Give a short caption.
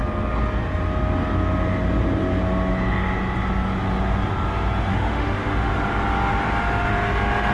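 Running sound inside a JR E231-0 series electric commuter train motor car: traction motors whining in several tones over a low rumble of wheels on rail.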